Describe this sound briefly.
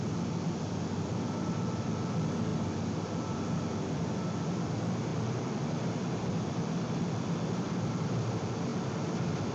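Aluminum seine skiff's engine running steadily at high power under heavy load while the boat pulls hard against a tow line tied to a piling, its wash churning the water behind.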